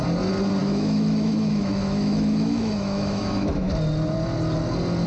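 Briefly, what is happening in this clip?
Rally car engine heard from inside the cockpit under hard acceleration.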